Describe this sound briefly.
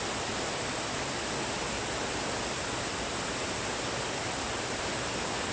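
Waterfall running: a steady, even rush of falling water that does not change.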